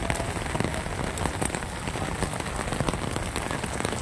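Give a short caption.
Steady rain falling on wet stone paving and grass: an even hiss made of many small drop splashes.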